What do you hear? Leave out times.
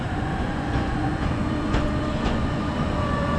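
MÁV class 480 (Bombardier TRAXX) electric locomotive pulling a passenger train slowly into a platform: a whine of several steady tones that slowly falls in pitch as the train slows, with a few sharp clicks from the wheels on the rails, growing gradually louder as it comes closer.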